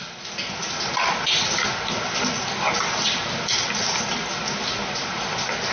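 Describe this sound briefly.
Small clicks and rattles of a TIG welder's foot-control cable and plug being handled and fitted to the connector on the machine's front, over a steady hiss.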